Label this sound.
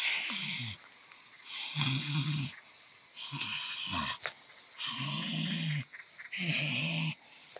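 man growling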